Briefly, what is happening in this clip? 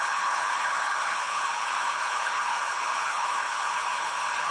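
Recorded air-compressor sound of an SBB Re 460 electric locomotive, played by the Zimo MX645 sound decoder through the small loudspeaker of a Roco model.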